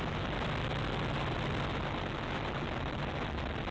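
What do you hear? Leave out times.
Two-stroke gasoline 3W engine of a giant-scale RC aerobatic plane running in flight, heard close from the airframe, loud and mixed with rushing wind noise.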